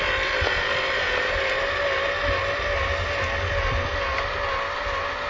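Small electric motor of a toy robot money box drawing a banknote in through its slot, running with a steady, slightly wavering whine that starts a moment in.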